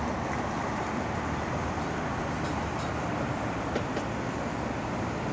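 Steady traffic noise: a continuous rumble and hiss without breaks.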